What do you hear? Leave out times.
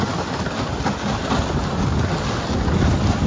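Dog sled gliding over a snowy trail: a steady rushing rumble from the runners on the snow, with wind buffeting the microphone.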